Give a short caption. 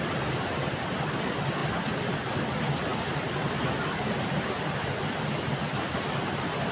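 Rushing water of a hill stream, a loud, steady rush with no breaks, with a steady high-pitched hiss above it.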